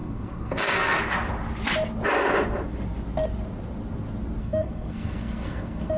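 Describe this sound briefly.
A young man laughing softly under his breath.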